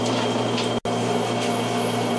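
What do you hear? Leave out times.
A steady hum runs throughout.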